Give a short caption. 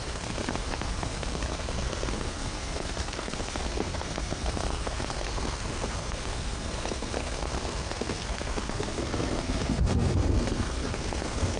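Steady rain falling in an even hiss.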